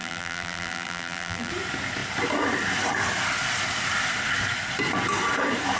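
Meat masala with freshly added yogurt sizzling as it fries in an aluminium pot. From about two seconds in, a slotted spatula stirs and scrapes through it, with several sharp clicks against the pot.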